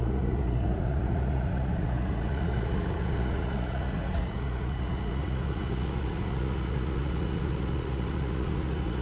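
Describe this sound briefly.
42 hp LS compact tractor's diesel engine running steadily while the loader tractor is manoeuvred.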